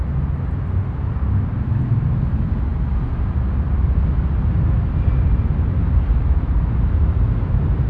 Werden, Essen, Deutschland - essen, abbey church, bells
In Essen Werden an der Abtei Kirche. Der Klang der 4 Uhr Glocken. Im Hintergrund die echoartige Antwort der unweiten evangelischen Kirche und Motorengeräusche der Straße.
At the abbey in Essen Werden. The sound of the 4oclock bells. In the distance the echolike answer of the nearby evangelian church.
Projekt - Stadtklang//: Hörorte - topographic field recordings and social ambiences